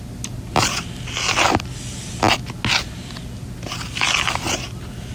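A stylus tapping and dragging on a tablet's glass screen while drawing: irregular short scratchy strokes and clicks, the loudest about two seconds in, over a low steady hum.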